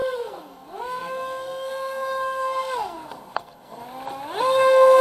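RC airboat's brushless outrunner motor and three-blade propeller whining at high throttle. The pitch drops twice as the throttle is eased off, about half a second in and again past the middle, then climbs back each time, loudest near the end.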